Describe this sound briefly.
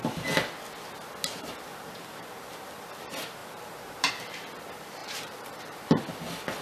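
A hand screwdriver working a screw into drywall.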